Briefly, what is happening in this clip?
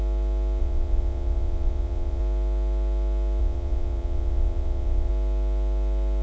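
Steady electrical mains hum: a low buzz with many overtones that does not change at all.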